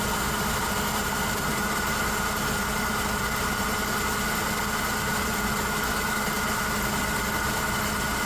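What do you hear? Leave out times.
Mercedes-Benz M272 V6 engine idling steadily, heard from underneath the car.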